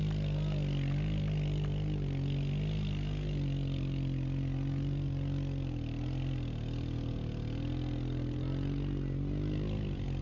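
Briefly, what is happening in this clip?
An ATV engine running steadily at low revs.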